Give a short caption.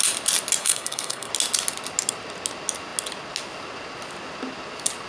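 Chain-linked steel police handcuffs clinking as the cuffed wrists twist and turn.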